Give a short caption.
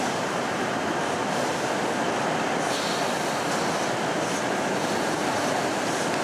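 Steam-hauled train behind LNER Peppercorn A1 Pacific 60163 Tornado rolling slowly into a station.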